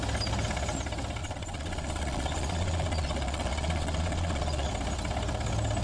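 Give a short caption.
Holt crawler tractor's engine running steadily under load while pulling an eight-bottom plow, with a rapid, even beat of exhaust pulses.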